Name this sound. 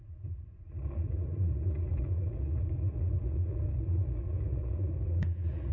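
vehicle engine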